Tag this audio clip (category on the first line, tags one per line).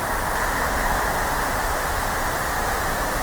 Soundscapes > Nature
field-recording
raspberry-pi
soundscape
natural-soundscape
phenological-recording
nature
alice-holt-forest
meadow